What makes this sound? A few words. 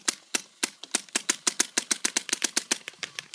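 paintball marker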